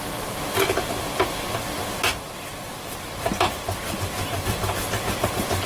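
Sharp clicks and knocks of small metal parts and a tool handled against a transistor radio's chassis during reassembly. There are four distinct clicks, the loudest about two seconds in, then light, fast ticking from about three and a half seconds in.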